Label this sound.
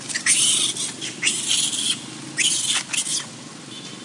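macaque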